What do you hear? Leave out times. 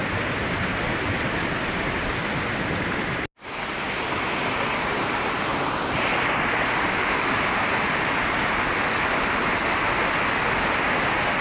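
Steady rushing of water.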